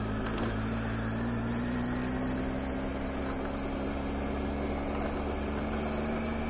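Motorcycle engine running steadily as the bike cruises at low speed on a gravel road. Its engine note is held and creeps slightly higher, over a steady rush of wind and road noise.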